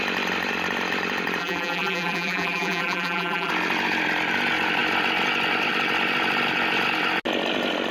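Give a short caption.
1981 OS Max 40 SR two-stroke glow engine with an Irvine 40 muffler, turning a 10x7 propeller, running steadily at high speed on a test bench, its pitch slowly wandering up and down.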